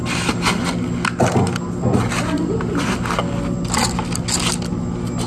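Metal tongs clicking and scraping while paper macaron liners crinkle, as macarons are picked up and packed into paperboard boxes. The handling comes as irregular light taps and rustles over a steady low hum.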